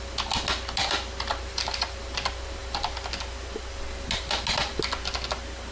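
Typing on a computer keyboard: light, faint keystrokes in short irregular runs, over a faint steady hum.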